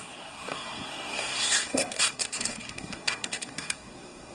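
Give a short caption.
Steel tape measure being pulled out and set against the PTO bolt.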